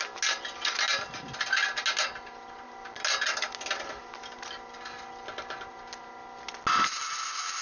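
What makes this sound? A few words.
cold cut saw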